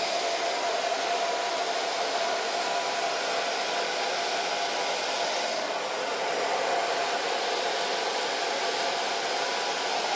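Babyliss 'The Pro' red hair dryer with an AC motor running steadily on its hottest heat setting and first speed, a loud rush of air with a steady hum under it. It is switched off right at the end.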